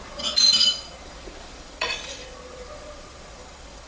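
A single ding of a metal desk call bell about half a second in, ringing briefly. About two seconds in, a lighter metal clink of a spoon against the plate as rice is scooped.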